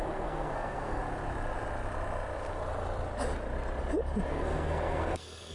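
Single-cylinder motorcycle engine of a Hero XPulse 200 4V running steadily with an even, unchanging note. Near the end it cuts off suddenly to a much quieter low hum.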